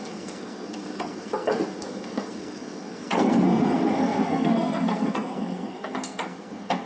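Automatic bifold (sliding-folding) door running as its folding glass panels travel along the overhead track to close. The operator noise starts abruptly about three seconds in and eases off gradually, with scattered light clicks.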